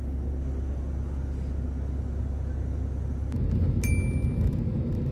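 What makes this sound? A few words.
jet engine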